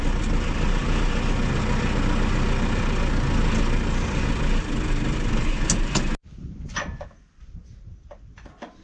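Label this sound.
impact wrench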